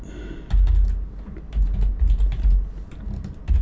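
Typing on a computer keyboard: irregular keystrokes in short runs with brief pauses.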